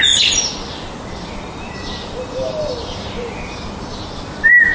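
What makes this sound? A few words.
bird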